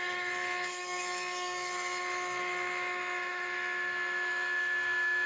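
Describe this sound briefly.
High-speed spindle of a 5-axis CNC wood milling machine running with a steady multi-tone whine as its bit cuts a curved wooden chair part.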